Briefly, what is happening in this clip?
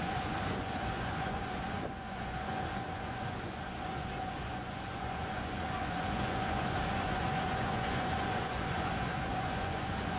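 Boat engine running steadily: a continuous low rumble with a steady tone over it.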